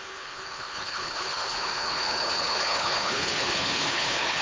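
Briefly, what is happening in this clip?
ČD class 854 diesel-hydraulic locomotive and its push-pull train.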